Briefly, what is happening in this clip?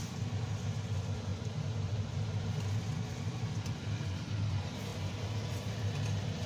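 Steady low machine hum with an even hiss over it and a few faint clicks.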